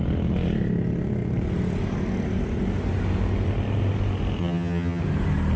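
Road traffic close by: motor vehicle engines running steadily over a loud rush of road and wind noise.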